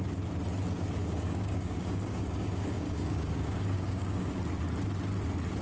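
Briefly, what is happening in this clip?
A jet drag boat's 632 cubic-inch big-block Chevy V8 running loudly.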